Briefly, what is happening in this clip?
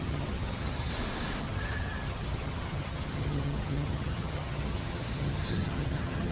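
Steady rain with rolling thunder.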